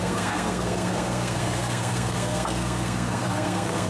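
Fishing boat's engine running steadily with a low, even hum, under a constant wash of wind and water noise.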